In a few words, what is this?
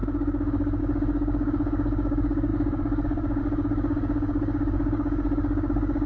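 truck engine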